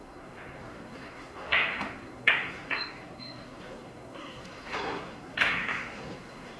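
Billiard balls clicking on a shot: a sharp click about one and a half seconds in as the cue ball is struck, followed by two quick clicks of balls hitting each other, then two duller knocks a couple of seconds later as the balls come to rest.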